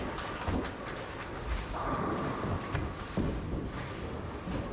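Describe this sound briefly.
Bowling alley din: bowling balls rolling and thudding on the lanes, with scattered sharp clacks of pins and balls.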